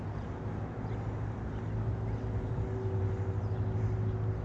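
Low, steady rumble of a motor vehicle engine, with a faint hum on top, swelling a little around the middle and then easing off.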